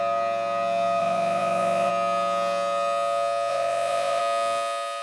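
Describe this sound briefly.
Federal Signal Thunderbolt 1000T supercharged rotating outdoor warning siren sounding its steady alert tone during a test.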